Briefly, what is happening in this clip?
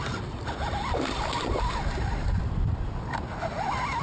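Water sloshing around a small fishing boat while a hooked largemouth bass is played on the line.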